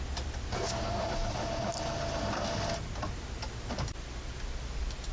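A small electric motor whines steadily for about two seconds and then stops, with scattered light clicks and knocks over a low background hum.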